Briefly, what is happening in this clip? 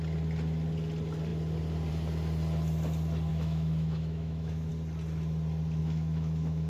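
Miniature railway train running steadily along its track: a constant low engine drone from the locomotive, unchanging in pitch and level.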